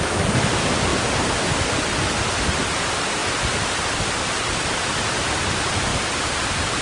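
Steady rushing noise of sea surf washing against the concrete tetrapods of a breakwater, mixed with wind.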